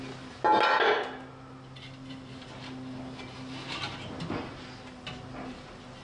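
A woodburning stove's metal baffle plate set down on the stone hearth with a sharp metallic clatter, two quick knocks about a second in. This is followed by fainter knocking and scraping as a fire brick is worked out of the firebox.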